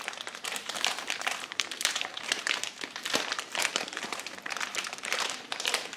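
Thin plastic toy packaging crinkling in irregular crackles as it is handled and opened.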